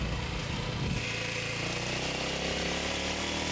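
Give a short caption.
TDR 300 dirt bike engine running under way on a rough trail.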